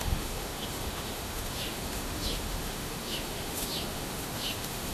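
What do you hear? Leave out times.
Young chicks peeping.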